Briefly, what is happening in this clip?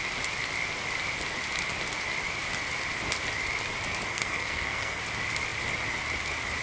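Frogs calling in a continuous chorus, a steady high-pitched drone.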